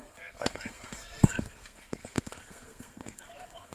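Field hockey play on an artificial turf pitch: irregular sharp knocks of hockey sticks striking the ball, the loudest about one and a half seconds in, with faint shouts from players on the pitch.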